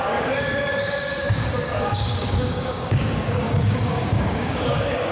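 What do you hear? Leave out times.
Basketball game sounds on a hardwood gym floor: sneakers squeaking in many short squeaks at different pitches as players cut and stop, and the basketball bouncing on the court.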